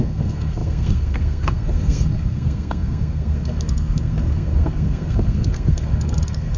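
Steady low rumble of a boat's engine idling, with wind on the microphone and a few faint, light ticks scattered through it.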